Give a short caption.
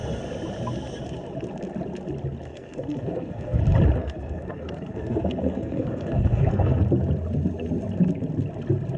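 Scuba diver breathing through a regulator, heard underwater.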